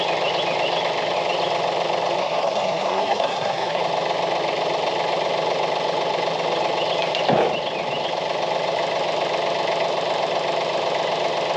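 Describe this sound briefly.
Branson 2515 compact tractor's diesel engine running steadily while the loader and boom pole hold a roof truss.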